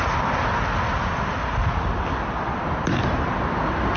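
Steady outdoor background noise, with one sharp knock about three seconds in.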